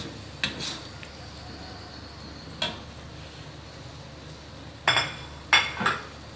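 Metal spatula scraping and clinking against a wok while stirring a thick sambal: a few scattered scrapes, then a louder cluster of clanks about five to six seconds in.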